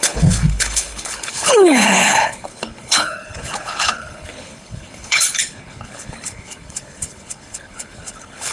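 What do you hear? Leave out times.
Metal clinks and light knocks of tools and parts while a Honda 750's front wheel is taken off and its axle shaft pulled.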